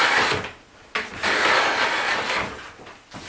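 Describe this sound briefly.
First-generation Kanai sunpachi Japanese hand plane (kanna) shaving a spruce guitar soundboard.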